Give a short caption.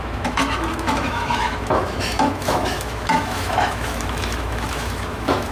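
Metal spatula scraping and clicking against a non-stick frying pan as an omelette is folded and turned, over a light sizzle of frying egg.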